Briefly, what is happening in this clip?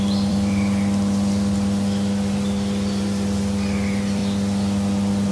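Steady drone of a machine running at constant speed.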